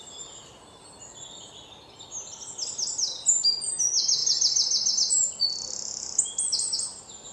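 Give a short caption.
Birds chirping and trilling in high, quick runs of notes.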